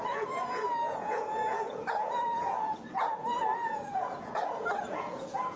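A dog howling in long, wavering calls, with other dogs barking around it. The uploader takes the howl for discontent at the surrounding noise.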